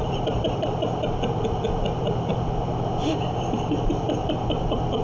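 A man laughing in quick runs of short bursts, one about half a second in and another near four seconds in, over a steady low hum.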